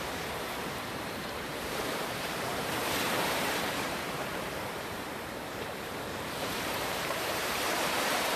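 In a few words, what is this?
ocean waves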